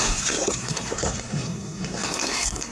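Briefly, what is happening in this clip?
A hooked smallmouth bass splashing at the surface beside a boat while a spinning reel is cranked, with light clicks and knocks over a low steady hum.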